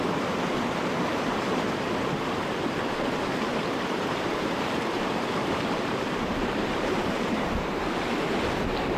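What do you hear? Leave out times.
Steady rush of a shallow, rocky river running over stones and riffles, heard close up from within the current.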